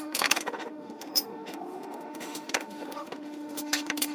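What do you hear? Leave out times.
Ratchet with a 10 mm socket clicking in short runs as bolts are backed out, with metal tools and small parts clinking.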